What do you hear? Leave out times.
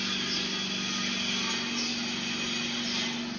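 A steady low engine hum, even in pitch and level, with a few faint short high chirps over it.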